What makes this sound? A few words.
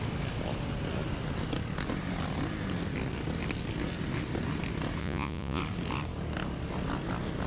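dirt bike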